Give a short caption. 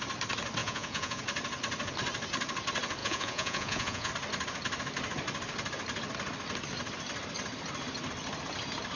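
Miniature steam locomotive running along the track, heard from the footplate: a steady, fast rhythm of exhaust beats and wheel clatter.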